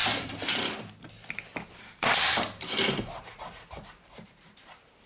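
Bostitch nail gun firing twice into floor patch boards, about two seconds apart; each shot is a sharp crack followed by a hiss that fades over about a second.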